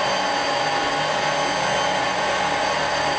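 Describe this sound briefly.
Mazak CNC lathe milling a hex into a shaft with a ball endmill in a right-angle live-tool holder, with coolant on: a steady machining noise with several high, whining tones over an even hiss.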